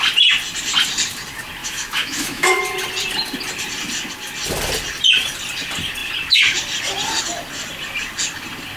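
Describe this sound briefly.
Budgerigar chirping, with three loud, short, sharp chirps and softer calls between them.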